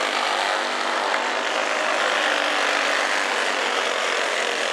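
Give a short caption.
A pack of clone-engine racing go-karts running around a dirt oval, their small single-cylinder four-stroke engines blending into one steady, continuous engine noise.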